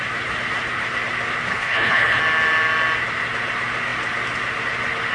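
Diesel locomotive horn sound from an HO scale model train, sounding two blasts of a chord about a second long each; the second starts near the end. Under it is a faint steady hum.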